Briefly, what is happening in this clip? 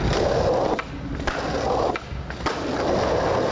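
Skateboarding on a concrete street: urethane wheels rolling and the board scraping along a painted concrete curb. Several sharp pops and clacks come from ollies, flip tricks and landings.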